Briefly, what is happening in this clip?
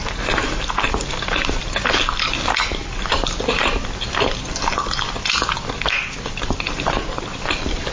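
Close-miked chewing and crunching of crispy fried chicken, with many small irregular crunches and bites throughout.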